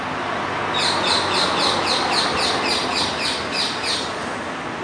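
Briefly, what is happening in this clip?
Rose-ringed parakeets calling with shrill, harsh screeches.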